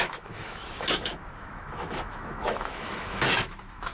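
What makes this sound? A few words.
truck tailgate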